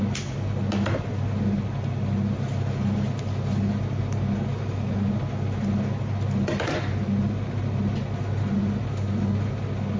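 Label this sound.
machine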